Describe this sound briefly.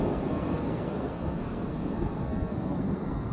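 Surf breaking on a beach, swelling and easing in about three broad surges, with wind buffeting the microphone.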